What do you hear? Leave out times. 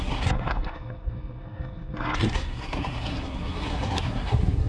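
Downhill mountain bike descending dry dirt and rock: the tyres roll and rattle over the ground and wind buffets the camera microphone, growing louder as the bike gathers speed.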